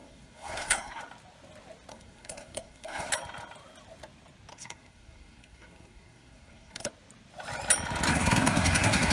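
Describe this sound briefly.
Predator 4000 generator's 212cc single-cylinder engine.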